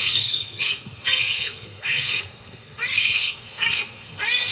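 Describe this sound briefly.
Baboons screaming.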